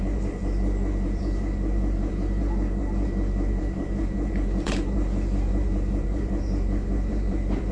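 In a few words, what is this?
hum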